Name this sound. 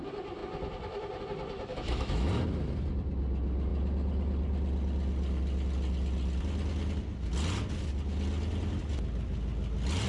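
truck engine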